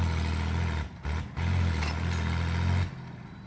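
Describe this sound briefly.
Old tractor engine running hard under load as it pulls on a rope to tear out tree roots.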